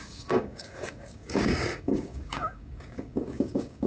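Handmade paper packets and cards being handled and set down on a windowsill: a few short soft taps and light paper rustling.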